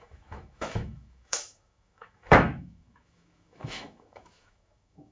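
Rubber bands being stretched and let go over a Plexiglas sheet on a wooden board, giving a series of snaps and knocks; the loudest is a thump about two and a half seconds in.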